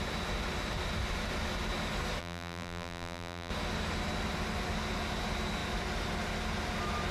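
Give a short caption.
Regional passenger train pulling slowly into a station platform, making a steady low running hum.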